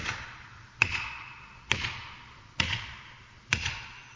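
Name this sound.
tree falling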